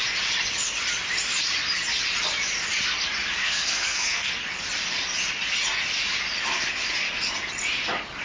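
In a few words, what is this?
bird flock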